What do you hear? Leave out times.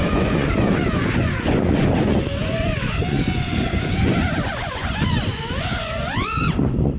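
FPV freestyle quadcopter's brushless motors and propellers whining, the pitch swooping up and down with the throttle over wind rush.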